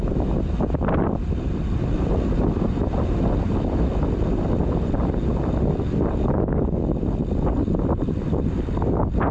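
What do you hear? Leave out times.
Wind rushing over the microphone and tyre rumble on asphalt as an e-mountain bike rolls along, steady throughout.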